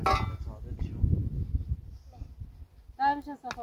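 A pickaxe strikes dry, stony earth once, followed by a couple of seconds of scraping and crumbling soil as the hole is dug. A voice speaks briefly near the end.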